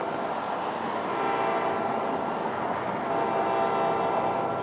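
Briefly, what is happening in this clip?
Multi-chime air horn of an approaching NJ Transit ALP-45DP dual-mode locomotive, heard from a distance: several blasts in two groups.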